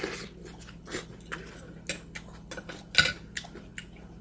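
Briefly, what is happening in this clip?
A person chewing and crunching food at close range, with scattered sharp clicks, over a faint steady low hum.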